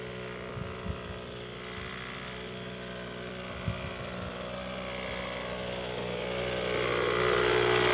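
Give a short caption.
Small engine of a power crop sprayer running steadily, with the hiss of the spray.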